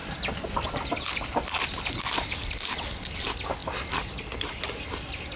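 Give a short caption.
Chickens clucking and chirping in a farmyard.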